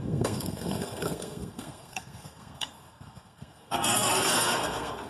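A few sharp knocks, then a Maxon truck liftgate's hydraulic pump motor starts abruptly about three and a half seconds in and runs loudly for about a second and a half before stopping.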